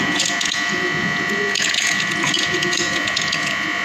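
Eggshell crackling and crunching in short scattered crackles as fingers break and peel it open, over a steady faint high-pitched electrical hum.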